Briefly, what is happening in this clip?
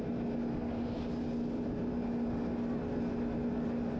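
Jet ski engine running at a steady cruising pitch over a constant rushing noise.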